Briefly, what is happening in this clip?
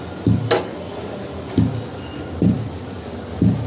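Wooden rolling pin rolling dough out thin on a marble board.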